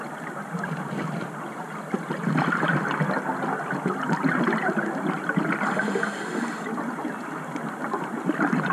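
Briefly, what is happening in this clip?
Scuba diver's regulator breathing heard underwater.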